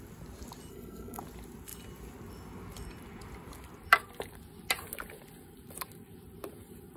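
Wild greens being swished and rinsed in a basin of water: a low steady sloshing with a few sharp splashes and drips, the loudest about three and a half seconds in.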